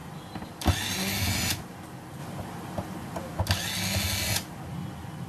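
Electric screwdriver running in two short bursts of about a second each, backing screws out of a camcorder's housing.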